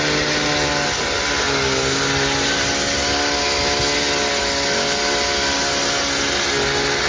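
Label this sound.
hedge trimmer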